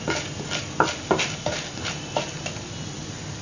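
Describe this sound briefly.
Chana dal, urad dal, cumin and mustard seeds sizzling steadily in hot oil in a nonstick pan while a wooden spatula stirs them, clicking and scraping against the pan.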